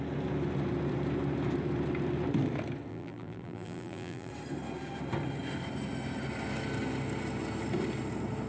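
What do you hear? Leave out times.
Tractor-driven vertical band saw running and cutting through a log, over the steady drone of the engine.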